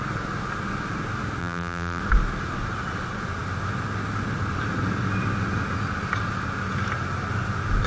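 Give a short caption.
Steady, muffled motor-vehicle engine noise.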